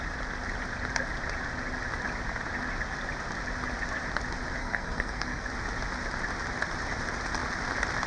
Soundscapes > Nature
Dendrophone is a site-specific sound installation by Peter Batchelor located in Alice Holt Forest, Surrey, UK, that transforms local environmental data into immersive sound textures. These recordings are made directly from the installation’s multichannel output and capture both its generative soundscape and the ambient natural environment. The sounds respond in real-time to three key ecological variables: • Humidity – represented sonically by dry, crackling textures or damp, flowing ones depending on forest moisture levels. • Sunlight energy – conveyed through shifting hissing sounds, juddery when photosynthetic activity is high, smoother when it's low. • Carbon dioxide levels – expressed through breathing-like sounds: long and steady when uptake is high, shorter and erratic when it's reduced. The installation runs on a DIY multichannel system based on Raspberry Pi Zero microcomputers and low-energy amplifiers.